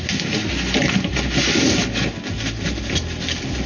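Handling noise: a doll being settled into a fabric-seated toy buggy and its strap fastened, with cloth and strap rustling and a few light clicks and knocks, the sharpest about a second in.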